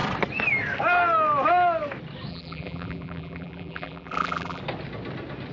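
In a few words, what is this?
horse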